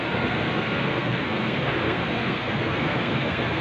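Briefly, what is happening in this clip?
Steady rushing background noise of a factory floor, even and unbroken, with no separate clicks or knocks standing out.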